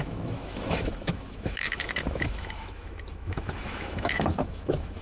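Scattered clicks, knocks and scraping as an SUV's rear seatback is folded down by hand to extend the boot, with a cluster of knocks near the end.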